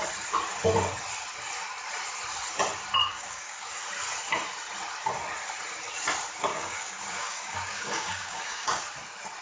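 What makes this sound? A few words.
frying and stirring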